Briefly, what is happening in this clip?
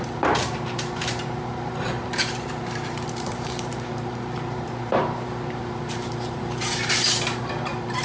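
Glass grain-spawn jars knocking and clinking as lids are screwed on and the jars set down on a wooden table, about five sharp knocks spread out.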